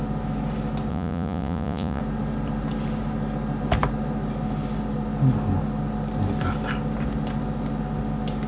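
Steady low hum with a few faint computer mouse clicks, the sharpest about three and a half seconds in.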